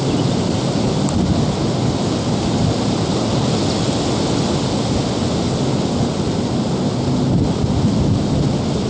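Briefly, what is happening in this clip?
Wind blowing across an outdoor camera microphone, a steady rumbling hiss with several short, stronger gusts.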